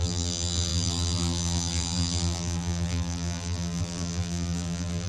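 Steady outdoor background noise: a low rumble with a continuous high-pitched buzz over it, and a few brief rising sweeps in the high buzz.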